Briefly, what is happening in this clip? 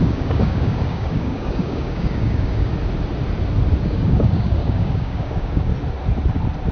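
Wind buffeting a GoPro Hero 5 Black's microphone as a steady low rumble, with ocean surf washing underneath.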